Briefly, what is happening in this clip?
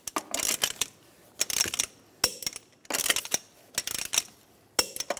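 Torque wrench tightening wheel lug nuts to 100 foot-pounds.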